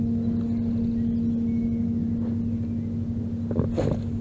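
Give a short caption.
A steady, even hum of a small motor running at constant speed.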